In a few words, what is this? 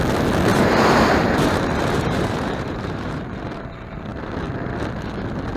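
model plane crash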